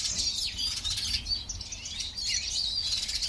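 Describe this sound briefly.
Several small songbirds singing and chirping together, a continuous high twittering chorus.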